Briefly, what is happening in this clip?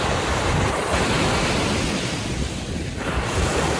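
Atlantic surf: waves breaking and washing up the beach.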